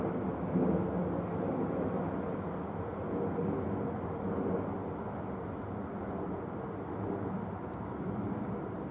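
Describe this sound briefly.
Jet engines of a climbing Airbus A320 (IAE V2500 turbofans), a steady rumble that eases a little as the aircraft climbs away.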